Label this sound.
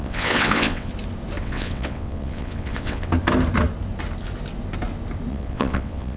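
water tap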